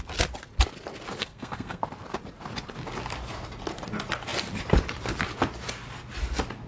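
A knife slitting a cardboard record mailer, then hands tearing the cardboard and paper open, with irregular crackles and rips throughout.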